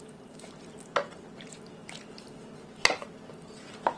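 A wooden spoon stirring chunky vegetables and broth in a crock pot: quiet wet squishing, with two sharp knocks about two seconds apart, the second louder.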